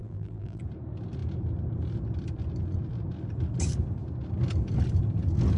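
Low, steady rumble of a moving car heard from inside the cabin, growing louder towards the end, with a brief hiss about three and a half seconds in.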